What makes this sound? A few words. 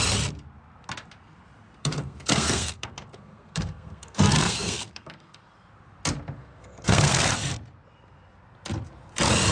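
impact driver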